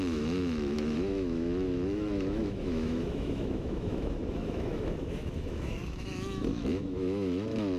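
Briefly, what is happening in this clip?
2015 Yamaha YZ250F's 250 cc four-stroke single-cylinder engine, fitted with an FMF titanium exhaust system, revving up and dropping back again and again through a motocross lap. It is heard from a helmet-mounted camera.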